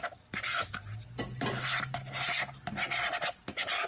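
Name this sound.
spatula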